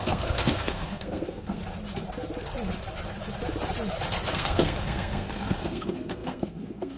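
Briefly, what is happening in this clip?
Racing pigeons cooing in their loft.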